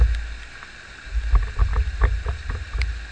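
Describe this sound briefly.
Flowing stream water heard close to the surface as a steady rushing.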